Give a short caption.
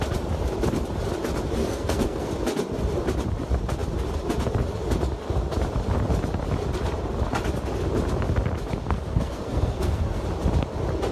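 Bangladesh Railway's Korotaya Express intercity passenger train running at speed, heard from on board: a steady loud rumble of the wheels on the track with frequent sharp clicks of the wheels over rail joints.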